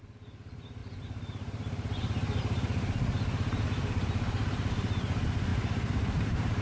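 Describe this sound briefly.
Motorcycle engines running steadily at a level crossing.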